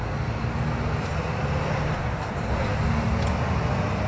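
Scania flatbed lorry's diesel engine and tyre noise heard inside the cab while driving up a motorway slip road, a steady low drone.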